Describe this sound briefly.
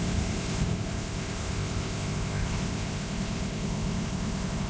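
Johnson outboard motor running steadily at speed as the boat planes, a constant low hum under a loud rush of wind and water.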